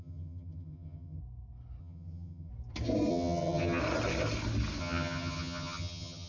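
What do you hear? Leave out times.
1960s "Standard" Instanto tankless toilet flushing through its chrome flush-valve piping.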